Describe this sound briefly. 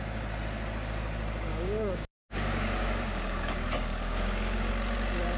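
Diesel engine of a backhoe loader running steadily as it works a gravel pile, with a few short voices.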